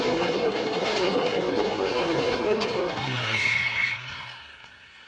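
A car engine running loudly as the car pulls away, fading out over the last two seconds, with a short high whine near the middle.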